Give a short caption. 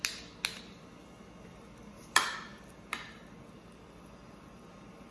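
A metal spoon clinking and tapping against a glass baking dish while mashed potato is spread and smoothed in it: irregular sharp clinks with a short ring, some in quick clusters of three or four.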